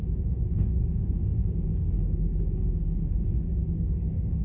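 Airbus A320's CFM56 engines and wheels heard from inside the cabin during the landing rollout: a loud, steady low rumble.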